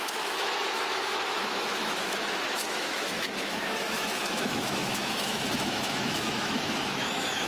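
Steady crowd noise of an ice hockey arena during live play, with a couple of sharp knocks from sticks, puck or boards around the middle.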